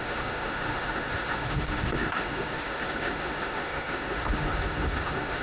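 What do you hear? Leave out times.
Handling noise: scattered knocks and clicks as a metal radio chassis is handled and the camera moved around it, over a steady background hiss.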